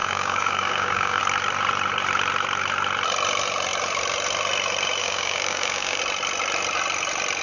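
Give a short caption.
Allis-Chalmers WD tractor's four-cylinder engine running steadily under load as it pulls a two-furrow plough through the soil, with a few abrupt shifts in tone.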